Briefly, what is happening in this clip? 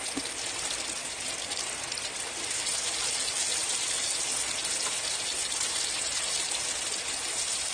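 Steady rain falling: an even, continuous hiss with a few faint drips.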